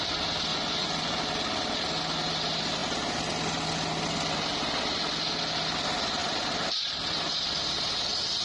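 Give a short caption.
Homemade circular sawmill ripping a log into boards: the big circular blade whines high as it runs through the wood, over the steady drone of the drive engine.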